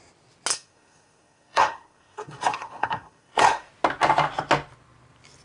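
Folding knives being handled and set down: a few sharp clicks and knocks, the loudest about one and a half and three seconds in, with lighter rattling in between.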